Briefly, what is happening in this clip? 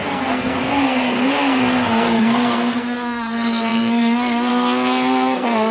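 Honda Civic hill-climb race car's engine revving hard as it climbs toward the camera, its note rising through each gear and dropping at each upshift, several times over.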